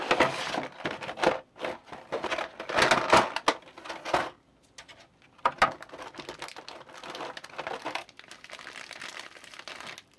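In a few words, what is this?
plastic packaging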